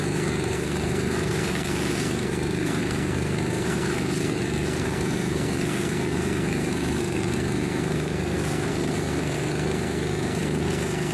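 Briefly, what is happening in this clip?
An engine running steadily at a constant speed.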